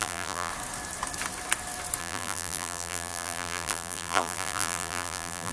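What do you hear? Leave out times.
Light rain pattering steadily, with scattered sharp ticks and drips.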